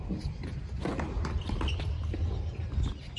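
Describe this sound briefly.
Tennis ball struck by rackets and bouncing on a hard court in rallies.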